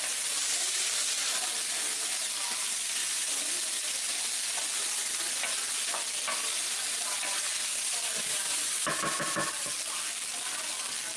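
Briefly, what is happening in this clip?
Quinoa and vegetables sizzling in a hot nonstick frying pan as a wooden spoon stirs them, with faint scrapes of the spoon.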